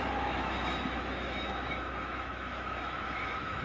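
Diesel track recording car (Kereta Ukur Jalan Rel) running along the rails as it moves away on a curve: a steady low engine drone with thin, steady high-pitched wheel squeal, fading slightly.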